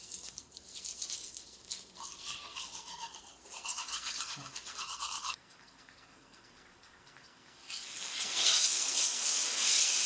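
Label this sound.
running water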